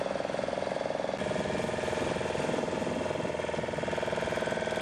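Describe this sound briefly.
Motorboat engines running steadily, their pitch and mix changing abruptly a few times.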